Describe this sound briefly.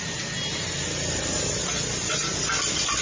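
Scattered metal clinks and light knocks as a removed brass radiator upper tank and its fittings are picked up and set down, over a steady low background rumble.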